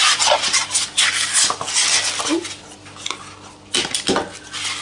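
Small printed cardboard box being opened and handled by hand: irregular rustling and scraping of card, with several sharp clicks and knocks, the loudest about four seconds in.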